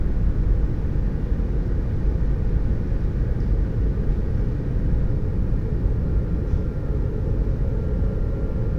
Berlin Bürknerstr., backyard window - Hinterhof / backyard ambience
23:31 Berlin Bürknerstr., backyard window
(remote microphone: AOM5024HDR | RasPi Zero /w IQAudio Zero | 4G modem